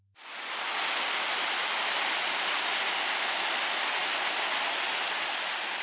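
Waterfall pouring over rock ledges into a shallow pool: a steady, even rush of falling and splashing water that cuts in abruptly just after the start.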